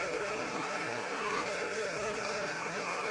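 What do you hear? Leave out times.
RC helicopter's motor and rotor running at a steady speed, close up, with an unchanging pitch.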